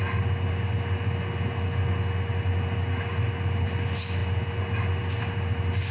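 Steady low hum with a faint high tone held above it. Over it come a few short scratches of a pencil drawing on paper, about three and a half seconds in and again near the end.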